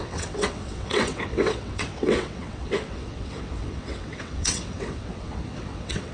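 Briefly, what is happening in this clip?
A mouth biting and chewing a crisp-baked frozen pepperoni pizza crust: faint, irregular crunches.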